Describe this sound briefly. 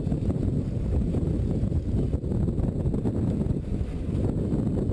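Wind buffeting the camera's microphone aboard a fishing boat at sea: a loud, steady low rumble.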